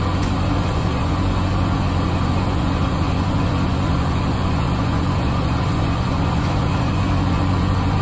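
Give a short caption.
Denbig portable air conditioner running with its compressor just kicked in and the fan on low: a steady hum with several low tones.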